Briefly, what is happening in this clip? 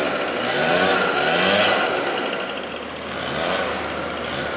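Chainsaw revved in quick, repeated throttle blips, its pitch rising and falling with each one, over a steady hum of heavy machinery and traffic.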